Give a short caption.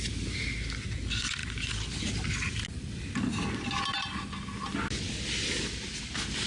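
Metal camping gear being handled and packed, with scraping and clinking.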